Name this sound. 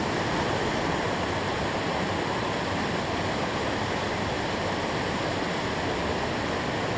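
rushing water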